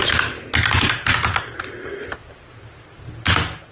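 Keystrokes on a computer keyboard as a password is typed: a quick run of key presses over the first two seconds or so, then a pause and one louder single stroke near the end.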